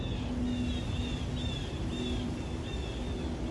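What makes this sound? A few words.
bird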